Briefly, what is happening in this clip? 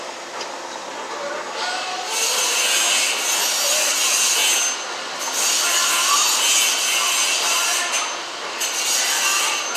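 Hand-tool work on electrical wires at a plastic outlet box.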